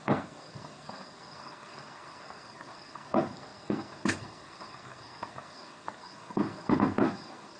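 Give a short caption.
Aerial firework shells bursting: around thirty sharp bangs at uneven intervals, some coming in quick pairs and clusters.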